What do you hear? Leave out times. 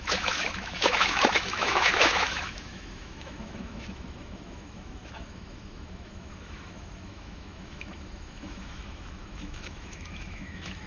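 Shallow water sloshing and splashing in short bursts as a bamboo polo basket trap is worked into the water by a man wading.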